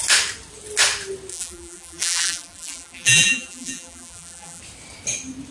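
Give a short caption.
Kitchen scissors snipping through the shells of raw whole prawns.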